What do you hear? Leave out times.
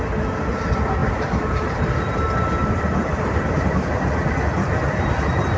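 Kansas City Southern de México diesel-electric freight locomotives passing close by.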